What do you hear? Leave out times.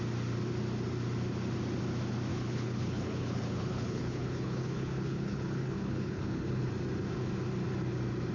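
Quad (ATV) engine running at a steady pace while being ridden.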